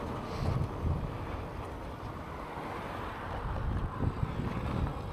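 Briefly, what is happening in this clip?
Wind buffeting the microphone of a rider on a fat-tire electric bike, over an uneven low rumble from the ride.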